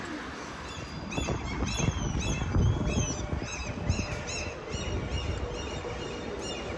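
A bird calling over and over: a fast run of high, arched notes, about three a second. A single low thump comes about three seconds in, over a steady low rumble.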